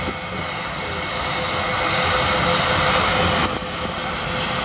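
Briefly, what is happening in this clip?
Airbus A380 airliner flying overhead in a display pass, its four turbofan engines making a continuous jet roar with a steady whining tone, growing slowly louder.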